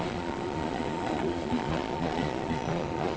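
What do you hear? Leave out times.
JR 383 series limited-express electric train rolling along the platform, with a steady rumble and clatter of wheels on rail joints.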